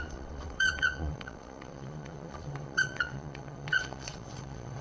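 A plush dog toy's squeaker gives about six short, high squeaks, several in quick pairs, as a Shiba Inu bites and tugs on it.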